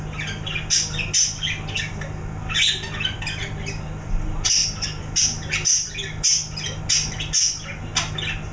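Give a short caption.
Pet birds chirping loud.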